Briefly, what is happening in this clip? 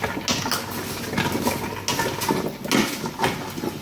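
Spatula scraping and tapping against the stainless-steel inner pot of an Instant Pot while vegetables are stirred: irregular scrapes and clicks.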